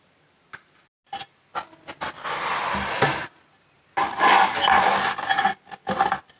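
Kitchen handling sounds: a few sharp taps of a knife and potatoes on a plastic cutting board, and two longer stretches of scraping as cut potatoes and a glass plate are slid about on the board.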